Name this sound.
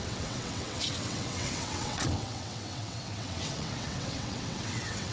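car door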